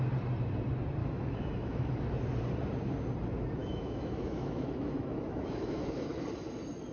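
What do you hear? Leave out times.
R142 subway train pulling out of the station, rumbling along the rails with its wheels squealing in thin high tones. The rumble fades as it runs off into the tunnel.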